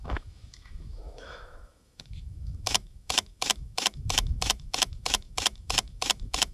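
Camera shutter firing in rapid succession, about four clicks a second starting about two and a half seconds in, as a burst of flat-calibration frames is taken; a few single clicks and a low rumble come before.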